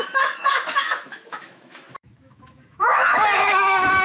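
A person laughing in short bursts, then after a brief pause a sudden loud scream held for over a second.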